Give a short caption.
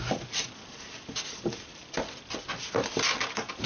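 Hands handling sheets of scrapbook paper and cardstock.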